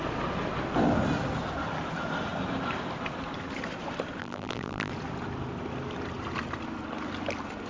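A small excursion boat's engine running low and steady, under a wash of wind and water noise on the microphone, with a brief louder rush about half a second in.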